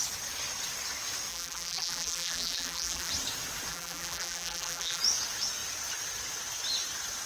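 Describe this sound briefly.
Small stream running over stones, with a steady high insect drone throughout.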